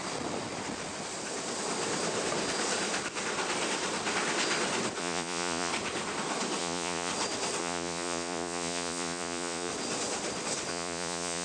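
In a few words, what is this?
steam whistle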